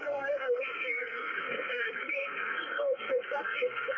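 A woman speaking through a full-face diving mask, her voice thin and radio-like with the highs and lows cut off.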